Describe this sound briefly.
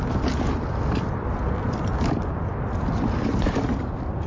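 Steady low rush of wind buffeting the camera's microphone high up on a tower facade.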